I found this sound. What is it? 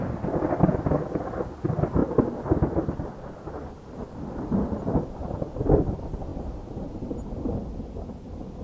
Thunder Clap
thunder, thunder-clap